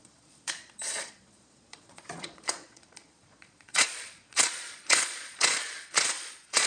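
Cordless power driver worked against a bolt in short trigger bursts: a few soft clicks and knocks, then seven quick bursts about half a second apart in the second half, as the bolts of the tractor's fuel filter bracket are being undone.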